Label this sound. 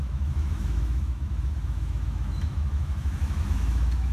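engine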